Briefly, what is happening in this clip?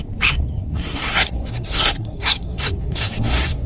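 Steel spoon scraping and tapping around a small steel bowl, stirring oil into flour to make a paste, in quick irregular strokes.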